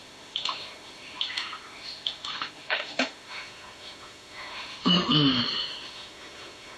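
Scattered computer mouse clicks as menus and tools are worked. About four and a half seconds in comes a louder, brief low-pitched voice sound from a person.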